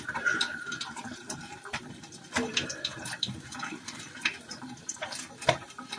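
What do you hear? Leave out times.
Kitchen sink tap running while dishes are washed by hand, with frequent clinks and clatters of dishes knocking together.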